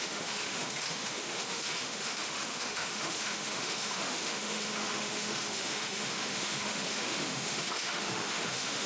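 Heavy rain mixed with hail: a steady hiss of falling rain with many small clicks of hailstones striking the ground and nearby surfaces.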